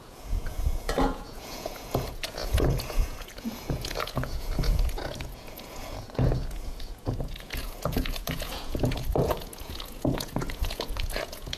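Wooden pestle mashing and stirring a thick potato and salt-cod paste in a stainless steel bowl, as cooking broth is worked in to make it creamier. Wet squishing with irregular knocks of the wood against the metal, a few of them sharper.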